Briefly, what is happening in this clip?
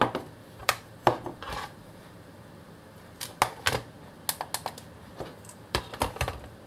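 Irregular plastic clicks and knocks as Philips Imageo LED candles are lifted off and set back onto their plastic charging base and the base is turned over on a tabletop.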